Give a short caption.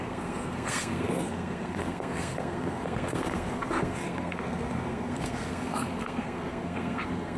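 Mostly quiet room tone.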